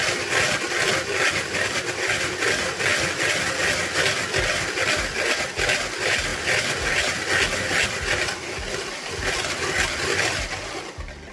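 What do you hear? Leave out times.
Electric hand mixer with wire beaters whipping whipped-topping powder and milk in a plastic bowl, a steady rattling whir of beaters against the bowl.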